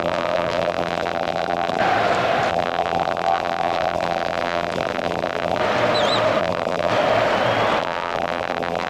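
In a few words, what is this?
crowd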